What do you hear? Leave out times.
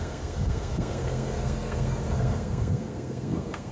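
Steady low rumble of wind on the microphone and water rushing along the hull of a sailboat under way, with a few soft knocks.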